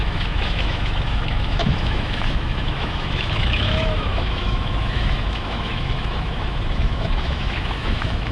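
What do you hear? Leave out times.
A Venetian rowing boat being rowed: water sloshing and lapping around the hull and oar, with scattered small knocks over a steady low rumble.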